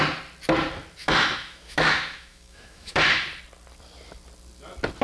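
Orange dead blow hammer striking the side of a kitchen cabinet box five times, about one blow every half second to a second, each a sharp knock with a short fading ring, knocking the cabinet panels together during assembly. A few lighter knocks follow near the end.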